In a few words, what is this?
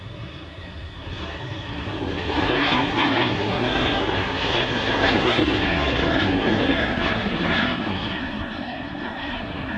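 jet engine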